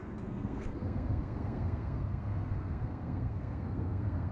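Steady rumble of road traffic crossing the highway bridge overhead, with one light click about a second in.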